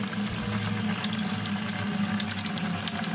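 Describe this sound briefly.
Water from a rain barrel's brass spigot pours through a paper coffee filter set in a metal mesh strainer and splashes into an empty plastic 5-gallon bucket.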